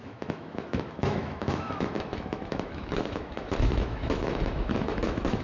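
Fireworks display: a dense, irregular run of bangs and crackles from bursting aerial shells, with the loudest, deepest boom just before three and a half seconds in.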